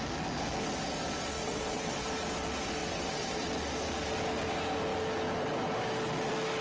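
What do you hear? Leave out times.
Loud live club show recorded so close that the sound overloads into a steady wall of distorted noise, with one held high tone running through it.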